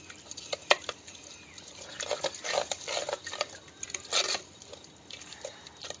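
Wooden ladle stirring a thin curry in a clay pot: sloshing liquid with scrapes and knocks of the wood against the pot. A few sharp clicks come near the start, and a busier run of stirring comes from about 1.5 to 4.2 seconds in.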